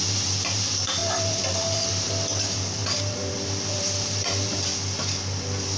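Ginger paste and ground spices sizzling steadily in hot mustard oil in a steel kadai while a spatula stirs and scrapes them, with scattered clicks of the spatula against the pan. The masala is being sautéed (koshano) before the vegetables go in.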